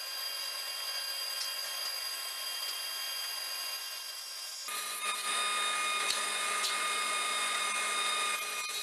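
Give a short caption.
Light scratches and taps of a pencil and steel rule on plywood.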